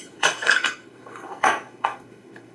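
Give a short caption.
Glass bowls and metal kitchen utensils clinking and knocking as they are moved about on a countertop.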